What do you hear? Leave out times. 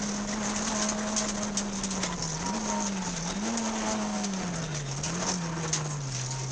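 Peugeot 106 N2 rally car's four-cylinder engine, heard from inside the cabin, pulling hard at high revs. Its pitch drops and climbs again several times as the driver lifts and changes gear.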